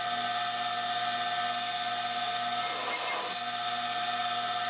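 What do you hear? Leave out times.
High-speed spindle of a CNC milling machine whining steadily as a sharp cutter engraves the glass of a beer bottle, its high pitch stepping slightly a few times.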